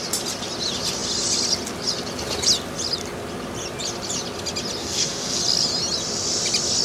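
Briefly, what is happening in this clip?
A feeding flock of pine siskins twittering and calling in quick high chirps.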